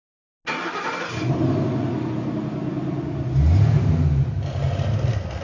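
A car engine starting and revving. It starts suddenly about half a second in and swells to a louder rev near the middle, then fades out near the end.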